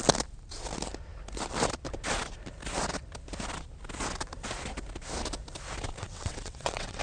walking on the frozen sea, Parnu Bay
great feeling of walking on frozen waves when its -20C outside